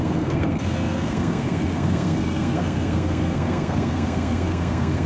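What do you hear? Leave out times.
New Holland E385 crawler excavator's diesel engine running steadily under working load while it digs, with a faint repeating high beep through much of it.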